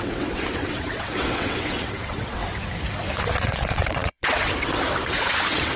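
Walker's footsteps swishing through wet grass and pine branches brushing past, over a faint steady rush of flowing river water. The rustling picks up about three and a half seconds in, the sound cuts out for an instant just before five seconds, and louder swishes follow near the end.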